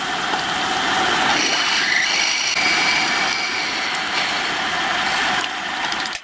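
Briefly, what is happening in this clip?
Pillar drill running, its bit cutting through stacked steel plates: a steady motor whine with the hiss of the cut.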